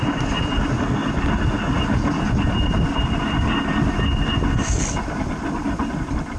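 Mountain coaster sled rolling along its steel rail track, the wheels rumbling and rattling, with a faint thin whine that comes and goes. A short hiss sounds about five seconds in.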